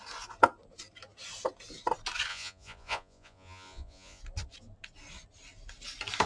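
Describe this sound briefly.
Kraft cardstock handled by hand: folded, creased and rubbed flat, sliding and scraping over a cutting mat.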